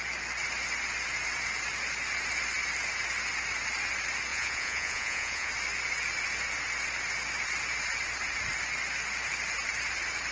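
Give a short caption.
Steady rain falling on a leafy tree canopy, an even hiss that does not change.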